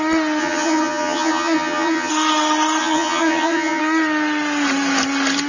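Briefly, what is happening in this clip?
Electric immersion (stick) blender running in crêpe batter.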